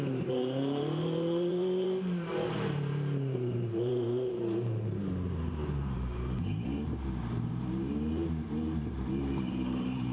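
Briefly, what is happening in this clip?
Rock-crawling buggy's engine revving up and down over and over as it climbs over boulders.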